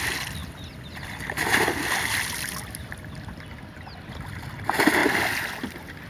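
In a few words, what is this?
water splash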